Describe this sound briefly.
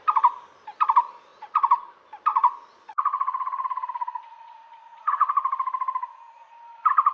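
Recorded woodpecker calls played in three separate clips with silent gaps between them.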